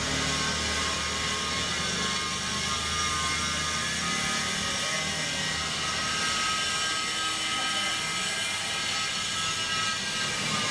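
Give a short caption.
Street traffic noise: motor vehicles passing.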